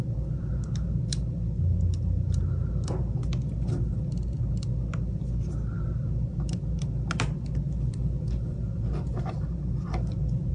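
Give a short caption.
Irregular small clicks and taps of fingers and tiny metal parts on an opened iPhone 6: the screen's ribbon-cable connectors being pressed back onto the logic board and a small shield bracket being fitted. A steady low hum underneath.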